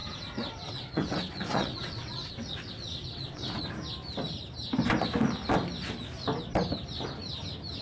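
Birds chirping in a rapid, steady series of short high downward chirps, about five a second, with a few sharp knocks in between.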